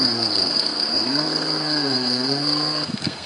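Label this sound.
insects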